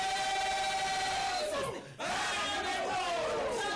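Several voices crying out loudly together in fervent worship: one long held cry, a short break about two seconds in, then more overlapping cries rising and falling in pitch.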